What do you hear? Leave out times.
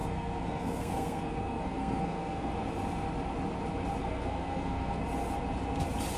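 Ikarus 415 city bus under way, its DAF LT 160L diesel engine running with the steady whine of the ZF 4HP 500 automatic gearbox and occasional clicks and rattles from the body.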